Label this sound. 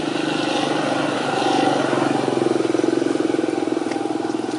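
vehicle engine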